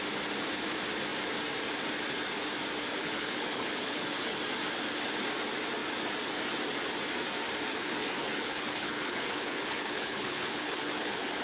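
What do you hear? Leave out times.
Multi-blade granite block cutter's circular saw blades cutting through a granite block under a cooling water spray: a steady, unchanging hiss of blade and water with a faint low hum underneath.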